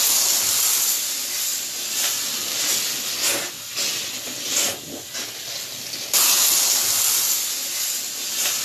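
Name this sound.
gas jet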